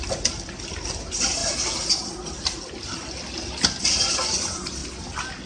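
Water spraying and splashing from an FGB-180 automatic fish filleting machine as it runs, swelling and easing in surges, with a few sharp knocks, the loudest a little under four seconds in.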